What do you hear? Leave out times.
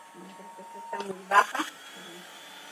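Electric heat gun running on low power over wet paint: a faint, steady whine with light fan hiss.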